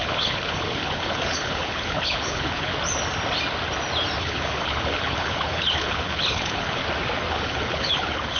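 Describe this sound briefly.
Smooth-coated otters giving short, high-pitched chirps again and again, a family calling in alarm while they mob a spitting cobra, over a steady rush of water.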